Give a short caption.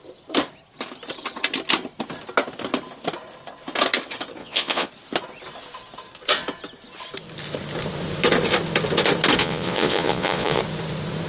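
Steel Stanley Classic lunch box being packed and closed: scattered metallic clicks, knocks and rattles of the lid, latches and items set inside.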